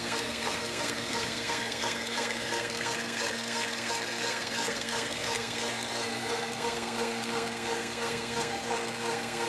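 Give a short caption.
South Bend metal lathe running under power, its flat belt drive and gear train giving a steady whir with a regular pulsing beat.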